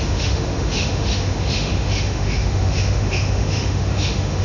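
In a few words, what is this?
bird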